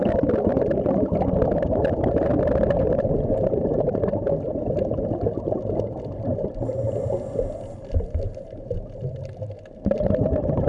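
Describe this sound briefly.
Scuba diver's breathing heard underwater.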